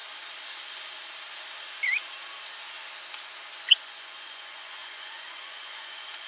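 Two short, high-pitched rising squeaks, about two and four seconds in, the second the louder, over a steady faint hiss, with a few faint ticks.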